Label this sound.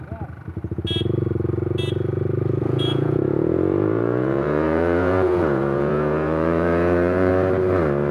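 motorcycle engine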